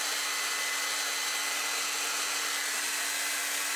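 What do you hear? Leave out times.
Revlon Ionic Styler hand-held hair dryer running on its cold-shot setting: a steady rush of blown air over an even motor hum.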